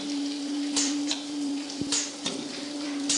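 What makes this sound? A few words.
milking machine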